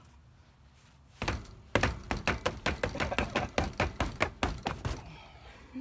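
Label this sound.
kicked tire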